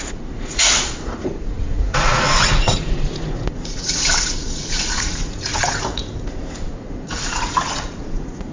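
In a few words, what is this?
water tap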